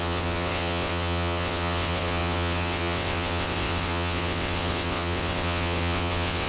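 Vegetable weighing and packing line running: a steady mechanical hum under an even hiss from the vibratory feeder and Z-type bucket elevator carrying chopped cabbage.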